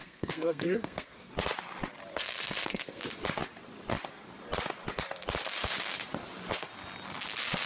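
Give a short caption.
Consumer fireworks going off: a dense, unbroken run of bangs and crackling reports, with louder clusters of cracks late on.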